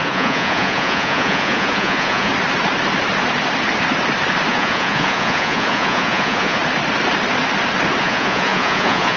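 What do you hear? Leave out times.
Small waterfalls spilling over rock ledges into a shallow stream, a steady rushing of water.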